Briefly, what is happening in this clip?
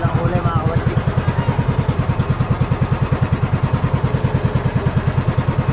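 Outrigger boat's inboard engine running steadily.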